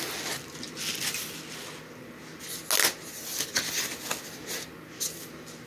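Bubble wrap and tissue paper crinkling as a wrapped item is pulled out and unwrapped, with one sharp snap about two and a half seconds in, the loudest sound, and a few lighter clicks after it.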